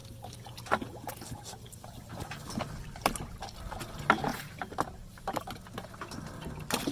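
Water lapping and splashing against a sailboat's hull, with many irregular small slaps and knocks over a low steady rumble. It cuts off suddenly near the end.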